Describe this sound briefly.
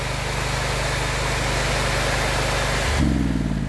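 Honda iGX800 V-twin engine on a generator started by remote control.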